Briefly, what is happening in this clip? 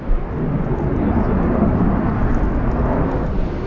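Jet noise from an F-15C's twin Pratt & Whitney F100 turbofans as the fighter flies past.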